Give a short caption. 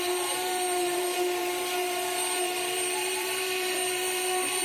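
Small desktop CNC router engraving a wood round: its rotary-tool spindle runs at a steady pitch as the bit cuts the wood.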